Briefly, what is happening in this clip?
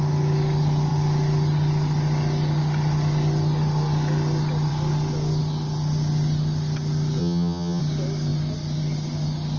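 Motorboat engines running with a steady hum.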